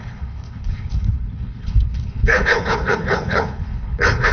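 German Shepherd barking in quick strings at another dog, about four barks a second: a string of barks about two and a half seconds in, another starting near the end. This is dog-reactive barking at the sight of another dog.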